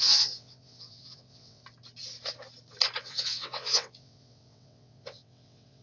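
A folded sheet of paper rustling as it is handled and opened out: a few short rustles, most of them between about two and four seconds in, then a single small click near the end.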